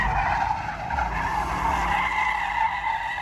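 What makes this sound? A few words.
tire squeal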